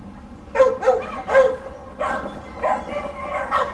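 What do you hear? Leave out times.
Beagles barking and yipping in short, sharp calls.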